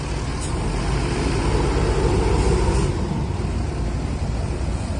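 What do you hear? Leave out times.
Rear-engined coach's diesel engine idling steadily.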